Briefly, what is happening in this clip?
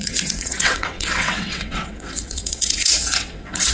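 Foam midsole of a running shoe being torn apart by hand: ripping and crunching of the foam.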